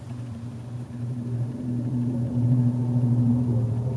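A low, steady hum with two held tones, which grows slightly louder after about a second.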